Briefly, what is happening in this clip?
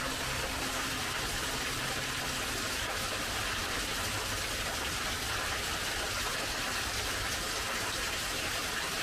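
Steady rush of a small waterfall pouring and splashing onto rocks.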